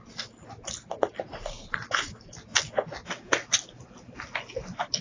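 Close-up mouth sounds of chewing and biting spicy shrimp curry: a quick, irregular string of short wet clicks and crunches.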